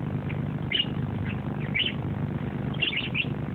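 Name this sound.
bird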